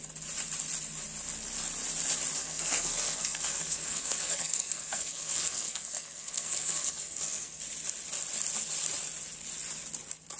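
Bubble wrap being unwrapped and pulled off a package by hand: a continuous crinkling, crackling rustle of plastic with many small clicks.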